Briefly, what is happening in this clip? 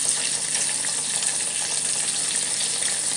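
Tempura-battered morel pieces frying in a small stainless steel saucepan of oil, with a steady sizzle.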